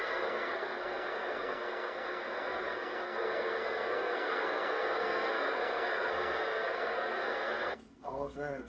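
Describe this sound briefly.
CB radio receiver hissing with a loud, steady rush of static, with faint voices of distant stations buried in it. This is the sign of rough band conditions.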